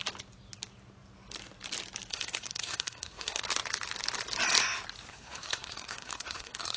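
Thin plastic snack packet crinkling as it is handled, with a louder tearing rip about four and a half seconds in as it is torn open.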